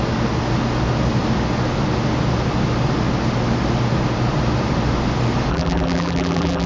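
Steady, even hiss with a constant low hum under it, unchanging throughout: continuous background room or equipment noise.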